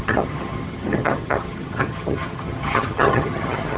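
Irregular knocks, clunks and clicks of wooden cabinetry being handled and fitted together as a side bookcase is set against the wall-bed cabinet and clamped at the top, the loudest knock about three seconds in.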